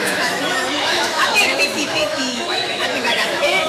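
Several women talking over one another: steady, lively overlapping chatter with no single voice standing out.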